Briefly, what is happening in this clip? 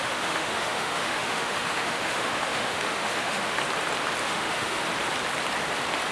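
Steady rain falling on broad jungle leaves: an even hiss with scattered louder single drops.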